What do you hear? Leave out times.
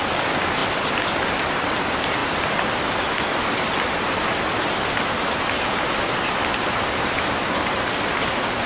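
Steady rain, an even hiss with faint scattered drop ticks.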